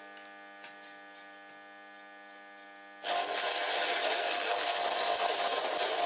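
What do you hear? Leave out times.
Stick (arc) welding a steel fitting onto a steel propane bottle: the arc crackles and hisses steadily.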